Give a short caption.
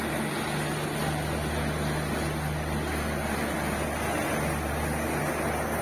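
LHB passenger coaches rolling slowly alongside a station platform.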